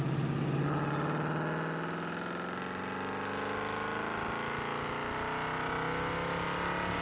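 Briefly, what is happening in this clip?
Mercedes-Benz C63 AMG's 6.2-litre V8, with headers and a tune, making a pull on a chassis dyno.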